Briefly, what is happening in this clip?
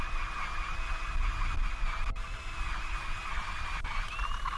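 Wind buffeting the microphone out on open lake ice, a steady rumbling rush with a thin, wavering high whine running through it.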